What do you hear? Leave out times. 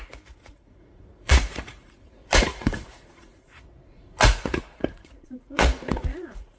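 Axe splitting firewood rounds on a chopping block.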